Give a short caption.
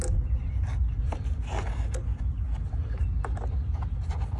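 Fingers working PTFE (Teflon) thread-seal tape onto a threaded 3/4-inch brass pipe nipple: scattered short scrapes and rustles of tape on the threads, over a steady low rumble.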